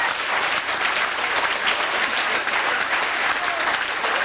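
An audience applauding, many hands clapping together.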